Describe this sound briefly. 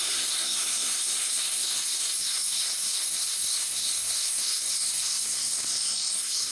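Scattered short rustles and knocks of handling.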